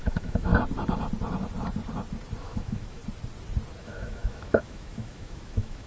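Dog gnawing and chewing a raw lamb leg bone: irregular low knocks and wet chewing, with a busier stretch of crunching about half a second in and a sharp click near the end.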